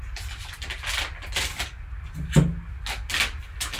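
Foil trading-card pack wrapper crinkling and tearing in gloved hands, a run of short rustles, with a single sharp knock a little past halfway.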